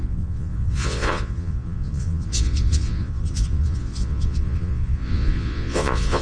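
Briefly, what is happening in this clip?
Small steel nuts and lock washers clinking and clicking in the hand as they are fitted onto a starter solenoid's terminal studs, with light metal clicks scattered throughout.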